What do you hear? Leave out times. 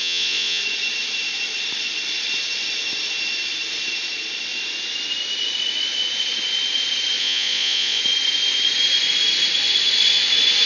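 Boeing RC-135W Rivet Joint's four CFM56 (F108) turbofans whining steadily as the jet taxis.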